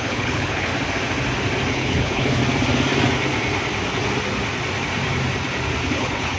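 Steady mechanical whir and low hum, a little louder about one and a half to two and a half seconds in.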